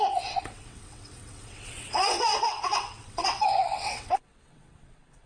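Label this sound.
child laughter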